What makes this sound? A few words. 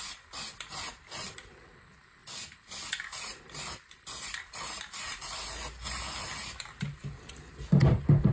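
spray can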